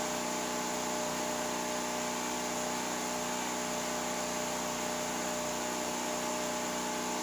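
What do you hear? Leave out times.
Steady electrical hum made of several constant tones over a faint even hiss, with no distinct knocks or other events.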